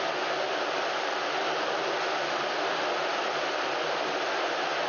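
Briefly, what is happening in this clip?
Several motocross motorcycles riding inside a steel-mesh globe of death, their engines running together as one steady, unbroken drone.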